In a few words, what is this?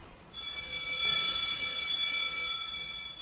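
bell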